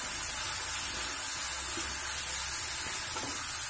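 Green chillies and mint leaves frying in hot oil in a non-stick kadai, sizzling steadily while a spatula stirs them.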